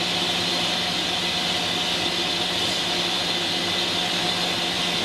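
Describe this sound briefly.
Kitamura Bridgecenter-6G double-column machining center running steadily, its face-mill spindle turning.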